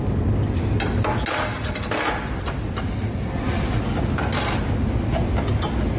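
Metal knife and fork clinking and scraping against plates while cutting a pork cutlet, with the sharpest clinks about one and a half seconds in and scattered lighter ones after, over a steady low hum of the room.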